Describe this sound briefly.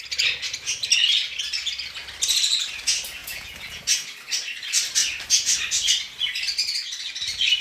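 A flock of budgerigars chattering and warbling continually in an aviary, with bursts of wing flapping as birds flutter between perches.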